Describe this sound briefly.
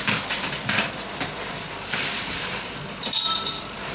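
Dry dog food tossed into a white ceramic bowl.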